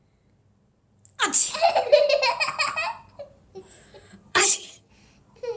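Staged, artificial sneezing: after a moment of quiet, a loud forced sneeze breaks into a burst of laughter, then a second short, sharp sneeze follows about three seconds later.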